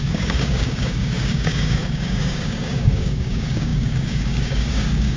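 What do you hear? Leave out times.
Plastic takeout bag rustling and crinkling as its knot is worked loose and the container pulled out. Under it runs a steady low rumble and rushing hiss inside a parked car.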